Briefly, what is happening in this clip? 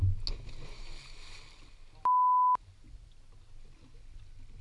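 Wind buffeting the microphone of a boat-mounted action camera as a low rumble.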